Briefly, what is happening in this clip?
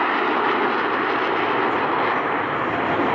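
Formation of ten Aermacchi MB-339 jet trainers, their Rolls-Royce Viper turbojets making a steady jet noise as the formation banks and climbs away.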